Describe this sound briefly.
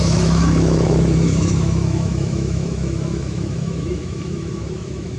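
A motor vehicle passing by.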